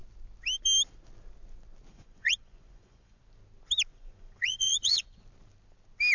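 Sheepdog handler's whistle commands to the working dog: about six short, sharp whistles, mostly quick rising notes, a couple falling, the loudest a rising-and-falling one about five seconds in. Each whistle is a command steering the dog around the sheep.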